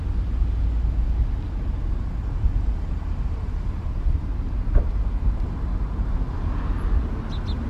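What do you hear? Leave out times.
Loaded Kenworth W900B log trucks rolling slowly past with a steady low diesel rumble.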